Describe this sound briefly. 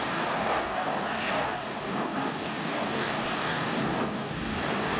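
Pressure washer running, its wand's jet blasting water onto a car wheel and tyre to rinse off degreaser.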